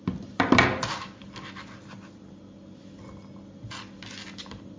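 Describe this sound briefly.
A zucchini being peeled and diced with a chef's knife on a plastic cutting board: scattered scrapes and knocks.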